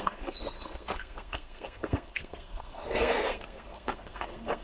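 Close-miked chewing of soft, soy-milk-soaked youtiao, with many short wet mouth clicks and smacks. A longer slurp comes a little after three seconds in.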